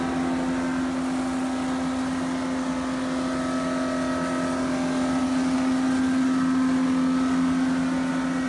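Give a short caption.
Mattison rotary knife lathe running, its knife head cutting a square treated-pine verandah post into a turned post.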